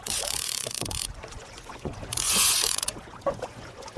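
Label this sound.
fishing reel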